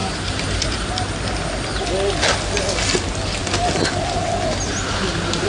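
A few sharp knocks, the loudest about two seconds in, as a large striped catfish is handled and lifted on a landing net, over faint bird calls and low voices.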